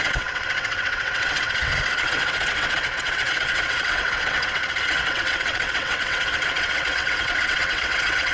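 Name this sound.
wood lathe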